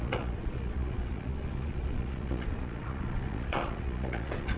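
A kitchen knife slicing raw beef steak and knocking against a wooden cutting board: three short sharp knocks, the loudest a little before the end, over a steady low hum.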